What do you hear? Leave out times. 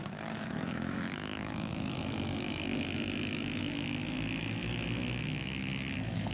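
Several dirt-oval racing go-kart engines running at full race pace.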